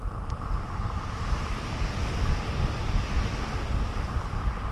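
Wind buffeting the microphone in an uneven low rumble, over the steady hiss of surf on a shingle beach.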